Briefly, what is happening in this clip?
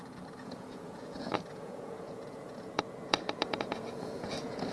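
Sharp clicks and knocks inside a small boat over a steady low hum.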